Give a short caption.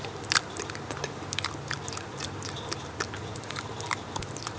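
Close-miked inaudible whispering with many wet mouth clicks and lip smacks, irregular and continuous, over a steady low hum.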